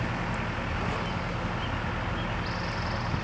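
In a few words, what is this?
train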